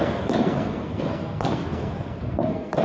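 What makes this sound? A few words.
padel ball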